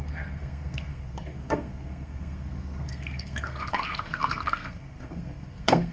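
Blended onion juice dripping through a metal mesh sieve into a bowl, with a few faint clicks over a steady low hum.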